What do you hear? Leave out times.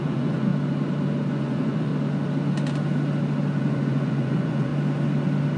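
Steady cabin noise inside a Boeing 737-800 taxiing: a constant low hum from the CFM56-7B jet engines and cabin air system, with a couple of faint ticks.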